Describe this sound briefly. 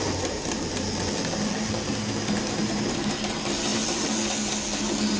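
Dapol N gauge Class 66 model locomotive running on track, its small electric motor and gears whining steadily, with the wagons' wheels rumbling along the rails. The whine swells and fades a little as the train passes.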